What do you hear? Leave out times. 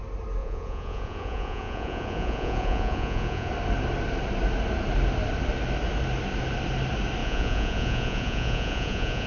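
Taichung MRT Green Line metro train pulling into the station with a low hum and a steady high whine that fades as it comes to a stop.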